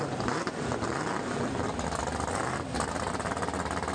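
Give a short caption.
Drag-race Ford Mustang's engine running steadily at idle.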